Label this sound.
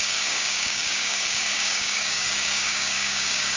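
impact driver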